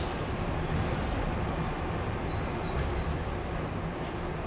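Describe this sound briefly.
Metro train at a station platform.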